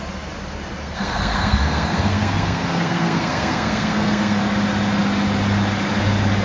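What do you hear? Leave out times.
Class 153 diesel multiple unit drawing into the platform.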